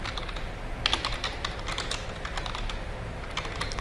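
Computer keyboard typing: a fairly quiet, irregular run of quick key clicks.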